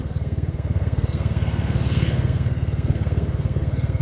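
Motorbike engine running steadily at cruising speed, a low, even, rapid pulsing.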